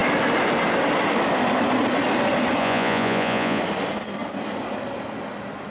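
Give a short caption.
Intermodal freight cars loaded with containers and trailers rolling past on the rails.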